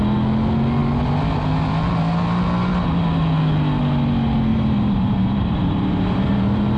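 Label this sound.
race car engine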